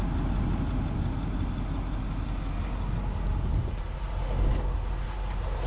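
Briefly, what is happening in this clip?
2008 Ford F-250 Super Duty pickup's engine idling steadily, with occasional knocks and thumps.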